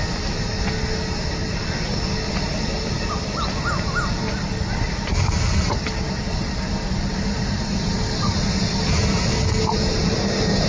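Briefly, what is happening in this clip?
Jet engines of an Airbus A320-family airliner running as it rolls onto the runway before take-off, a steady whine and hiss that grows gradually louder.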